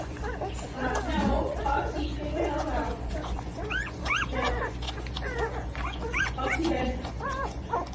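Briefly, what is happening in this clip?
Newborn German Shorthaired Pointer puppies squeaking and whimpering as they nurse.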